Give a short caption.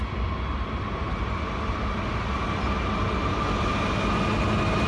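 NR-class diesel-electric locomotives hauling a steel freight train, approaching and drawing level. The engine noise grows steadily louder, with steady engine tones rising over a continuous low rumble as the lead locomotive comes alongside.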